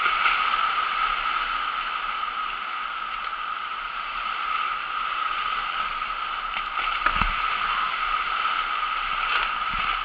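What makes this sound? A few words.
river rapids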